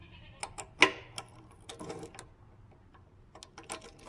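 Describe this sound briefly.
Irregular sharp metallic clicks and ticks from the drill press's return-spring cover being turned and reseated by hand against the head casting to set the spring tension.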